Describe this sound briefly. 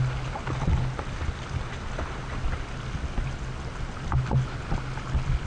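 Sea water sloshing and splashing right at the microphone at the surface, with irregular slaps and thumps as waves and swimming strokes break over it. A steady low hum runs underneath.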